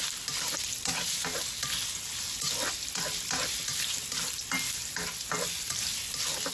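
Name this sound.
stir-frying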